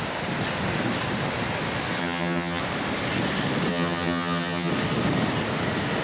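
Tokyo Monorail train running past on its elevated straddle-beam track, a steady rumble from its rubber-tyred cars.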